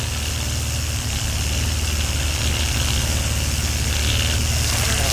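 A loud, steady low rumble, growing a little louder over the first two seconds.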